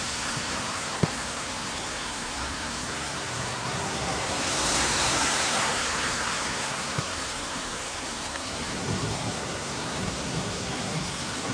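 Heavy rain pouring down steadily onto a street and cars, with a louder rush of tyres through standing water about four and a half seconds in and a low rumble near the end.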